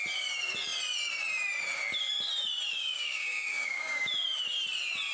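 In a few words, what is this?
fireworks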